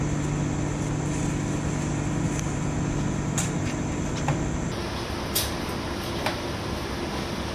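Steady hum of lab refrigeration and ventilation machinery at an open, frosted ultra-low-temperature freezer, with a few light clicks as a frozen sample box is handled. The hum changes character about five seconds in.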